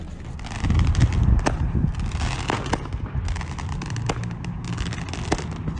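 Handheld firework going off about half a second in, crackling with many rapid sharp pops as it sprays sparks.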